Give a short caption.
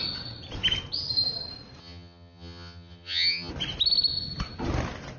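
A small songbird calling over and over.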